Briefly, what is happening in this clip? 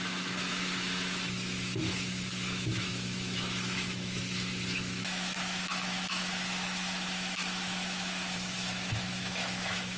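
Food frying in a hot pan.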